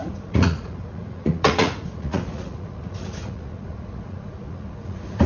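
Knocks and clatter of a bowl and stored items being put away and moved about in a kitchen cupboard: a handful of sharp knocks, the loudest a close pair about one and a half seconds in, and one more near the end.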